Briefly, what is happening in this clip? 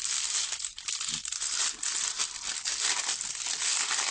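Plastic packaging crinkling as the small plastic bags of diamond-painting drills are handled.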